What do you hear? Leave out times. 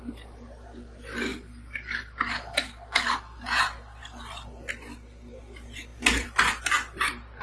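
Metal spatulas scraping and tapping on the frozen steel plate of a rolled-ice-cream pan as a crunchy snack-flecked ice cream base is spread and smoothed into a thin sheet.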